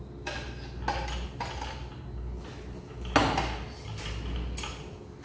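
Several metal clunks and knocks as a Land Rover Series 2A gearbox hanging from an engine crane's chains is worked into position against the engine. The loudest knock comes about three and a half seconds in, over a steady low hum.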